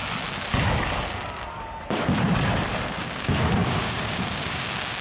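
Aerial firework shells bursting overhead: four booms about a second and a half apart, each trailing off in a long fading echo.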